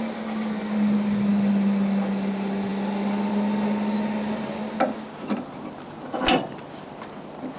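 Warn 9.5 Ti electric winch motor running steadily under load, paying out cable as it lowers the vehicle down a steep step. It stops about five seconds in, followed by a few sharp clicks and one loud clack.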